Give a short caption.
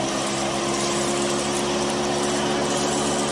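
Small electric motor of a miniature model wheat thresher running with a steady whirring hum.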